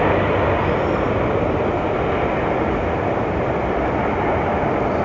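Boeing 757-200 freighter's twin Rolls-Royce RB211-535E4B jet engines rushing steadily as the airliner rolls out down the runway after touchdown, slowly fading as it slows and moves away.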